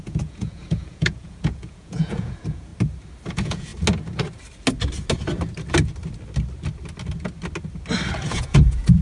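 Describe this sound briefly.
Plastic dashboard trim bezel around a 2017 Dodge Challenger's instrument cluster being pried and pulled loose by hand: scattered light clicks and creaks from the bezel and its retaining clips.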